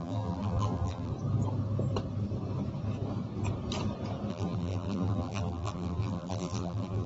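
A man chewing and smacking his lips as he eats papaya salad and pork larb with sticky rice by hand: many small, irregular wet mouth clicks over a steady low hum.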